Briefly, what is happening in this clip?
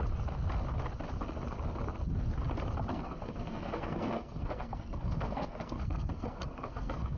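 Canyon Torque CF 9 full-suspension mountain bike descending a dirt trail, heard from a handlebar-mounted action camera: a continuous rumble of tyres on dirt with frequent uneven rattling and clattering knocks from chain, frame and suspension over bumps.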